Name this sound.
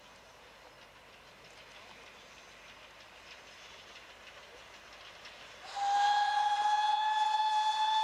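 steam train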